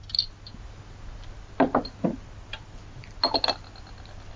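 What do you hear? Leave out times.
Metal spoon and fork clinking and scraping against a china plate and a ceramic sauce pot, a handful of sharp clicks scattered through.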